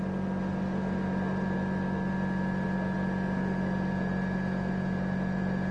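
Steady hum made of several fixed tones, with a fast low throb pulsing underneath.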